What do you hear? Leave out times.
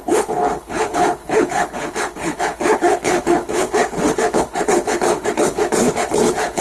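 Handsaw cutting into a cowboy boot.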